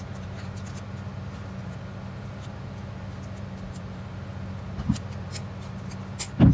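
Thin bamboo strips being woven by hand: faint rustles and small clicks, then a few sharper clicks and one loud knock in the second half, over a low steady hum.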